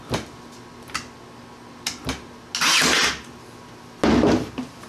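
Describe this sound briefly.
Ryobi cordless 18-gauge brad nailer and crown stapler firing into thin pine trim over a 4x4 post.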